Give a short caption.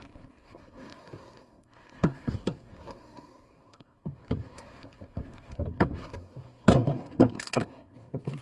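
Scattered knocks, clicks and rustles of tools and tiling materials being handled and set down.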